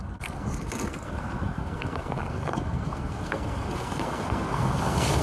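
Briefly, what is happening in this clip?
Wind buffeting the microphone and water washing at the shoreline.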